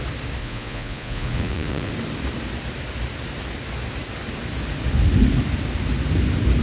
Soundscapes > Nature
Thunder rumbles twice with distant heavy rain.